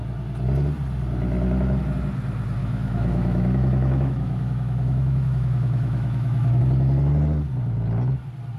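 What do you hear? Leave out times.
Isuzu Deca six-wheel dump truck's diesel engine running fairly quietly.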